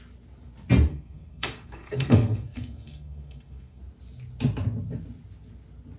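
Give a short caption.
Hands-on work on a plywood cabinet.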